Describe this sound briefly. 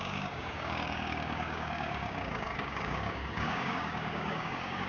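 Ford 6600 tractor's three-cylinder diesel engine running hard, heard up close while the tractor pushes soil with a front dozer blade.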